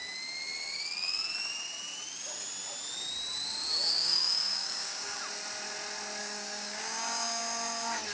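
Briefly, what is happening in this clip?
Radio-controlled model helicopter spooling up.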